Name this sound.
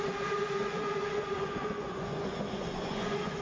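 steam train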